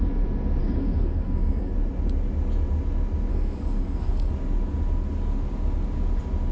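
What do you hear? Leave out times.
Liebherr LTM mobile crane's diesel engine running.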